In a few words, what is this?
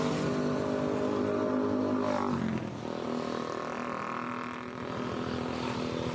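motorcycle engine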